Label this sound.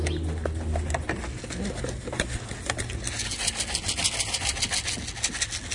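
rustling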